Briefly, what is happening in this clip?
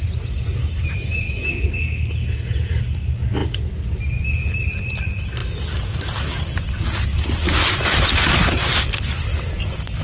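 Dry leaves and brush on the forest floor rustling and crackling.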